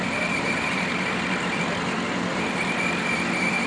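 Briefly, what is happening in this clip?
Marion Model 21 electric shovel's motor-generator set, an electric motor coupled to a generator, running steadily with a continuous hum and a high whine on top.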